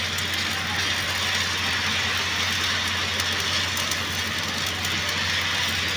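Stick welding arc burning on a steel pipe joint, a steady crackling hiss, over a steady low hum.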